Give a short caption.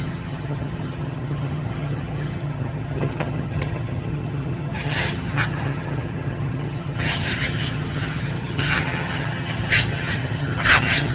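Soft dough being folded and worked by hand on a marble slab over a steady low hum.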